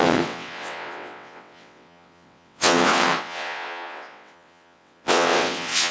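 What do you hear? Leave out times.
Pump-action shotgun, a Maverick 88, fired repeatedly.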